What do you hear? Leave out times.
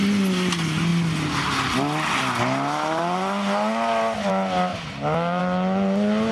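Peugeot 106 rally car's engine revving hard through a loose gravel corner.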